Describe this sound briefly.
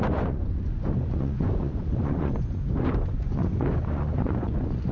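Wind buffeting the microphone of a camera on a moving bicycle: a loud, constant low rumble with frequent irregular gusty surges.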